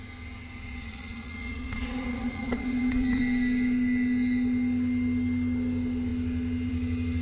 Sound effects > Other
Bowing metal stairs with cello bow 4
Bowing the metal part of the staircase in our apartment building. It's very resonant and creepy.
atmospheric, bow, eerie, effect, fx, horror, metal, scary